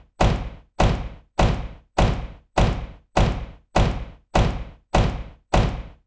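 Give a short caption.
Car door slamming shut.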